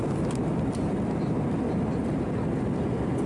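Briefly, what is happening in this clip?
Steady, loud low rushing noise of an airliner cabin in flight: engine and airflow noise.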